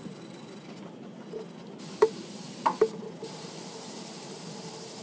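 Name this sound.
hose nozzle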